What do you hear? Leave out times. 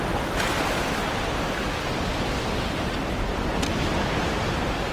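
Breaking surf and strong wind, with wind buffeting the microphone.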